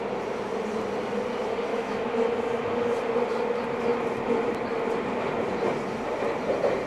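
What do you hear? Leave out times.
Seibu 6000 series renewal train running, heard from inside the car.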